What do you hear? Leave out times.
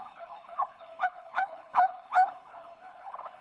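A flock of eight-month-old turkeys, mostly hens, calling together.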